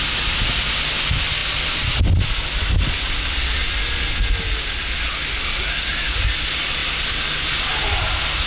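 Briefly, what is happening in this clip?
Egg-coated frog legs deep-frying in hot oil in a cast-iron skillet: a steady, loud sizzle.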